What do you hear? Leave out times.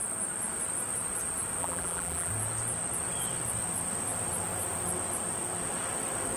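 Insects trilling: one steady, high-pitched, unbroken note.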